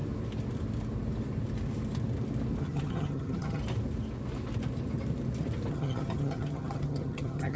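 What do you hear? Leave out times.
A Daihatsu Terios's 1.5-litre four-cylinder engine and road noise heard from inside the cabin as it climbs a steep lane in first gear.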